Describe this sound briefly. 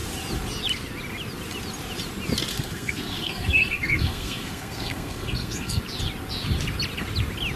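Wild birds calling in the bush at dawn: many short, falling chirps and clucking calls overlap throughout.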